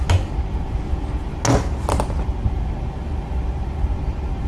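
A few sharp clicks and taps as leather pieces and small hand tools are handled on a cutting mat: a light tap just after the start, the loudest click about one and a half seconds in, and a weaker double tap just after it.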